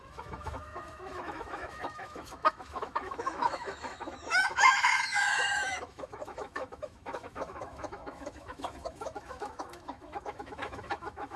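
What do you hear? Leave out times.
Ko Shamo gamecocks crowing.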